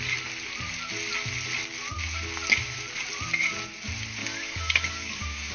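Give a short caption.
Tinapa (smoked fish) flakes sizzling as they fry in butter with garlic and onion in a wok, with a metal spatula scraping and clicking against the pan as they are stirred.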